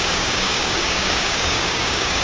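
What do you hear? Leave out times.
Steady rushing of a waterfall and the shallow rocky stream below it.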